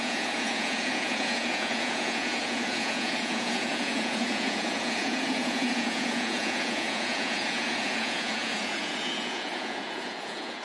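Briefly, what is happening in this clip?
Indian Railways express passenger train passing at speed. The sound swells as it approaches.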